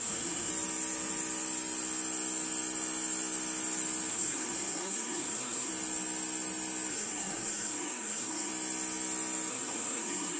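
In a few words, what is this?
CNC router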